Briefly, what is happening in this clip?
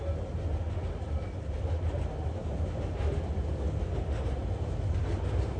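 TasRail diesel locomotive 2051 leading a coal train.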